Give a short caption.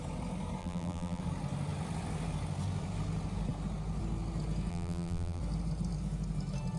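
Engine of a vintage 1920s car running at low speed as the car rolls slowly forward, a steady low rumble.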